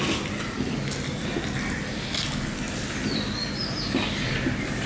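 Fingers mixing rice and curry on a steel plate: soft squelches with a few sharp clicks of fingertips against the metal. A short high-pitched chirp sounds about three seconds in.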